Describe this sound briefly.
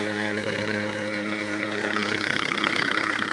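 Small turbine helicopter of the MD 500 type hovering low and close, its rotor and engine making a loud, steady hum with a constant pitch.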